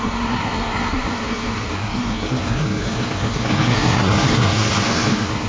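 Ocean waves washing on a shore, one wave swelling louder about three and a half seconds in and then falling back. A steady low tone hums underneath.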